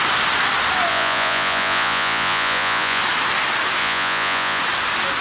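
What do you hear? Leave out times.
Steady light rain falling while the sun shines, a sunshower: an even patter of drops.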